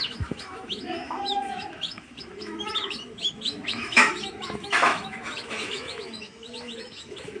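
Newly hatched chicks peeping: many short, high cheeps, each falling in pitch, overlapping continuously. Two short, louder noises stand out about four and five seconds in.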